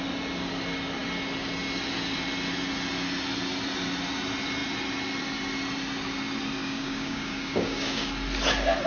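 Robot vacuum cleaner running with a steady hum as it drives across a wooden floor. Near the end a knock and a brief wavering voice-like sound rise above it.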